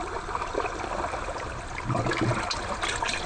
Brett Avenue, Takapuna, Auckland, New Zealand - Sea waves into lava log hole
Recorded with directional mic inside a lava hole by the beach, outer edge of the hole. Sounds of walkers in the distance.
26 August 2020, 14:56